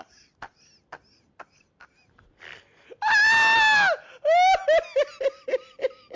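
A man laughing uncontrollably: short breathy gasps at first, then a long, high, shrieking laugh about three and a half seconds in, followed by a quick run of short 'ha' laughs.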